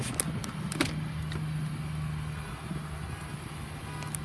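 Ford F-150 pickup's engine idling, a steady low hum, with a few sharp clicks from the door being handled, the loudest about a second in.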